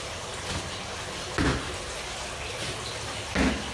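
Two sharp smacks of bare-foot taekwondo kicks striking a padded kicking shield, about two seconds apart.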